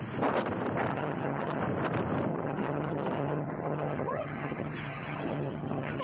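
Storm wind buffeting the microphone over heavy sea surf breaking against a concrete seawall, a steady loud rush with no let-up.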